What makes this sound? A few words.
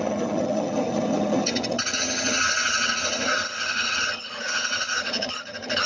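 key machine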